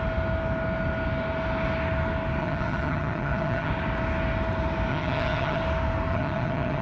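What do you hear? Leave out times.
Jet aircraft noise: a steady rumble with a constant high whine.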